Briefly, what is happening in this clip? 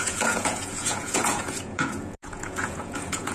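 Metal spoon scraping and clinking against a metal bowl while stirring semolina and curd into a thick batter, in irregular strokes broken by a few sudden cuts.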